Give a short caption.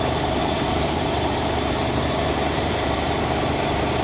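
Electric flour mill (grain chakki) running steadily, its motor and belt-driven grinder giving a continuous hum.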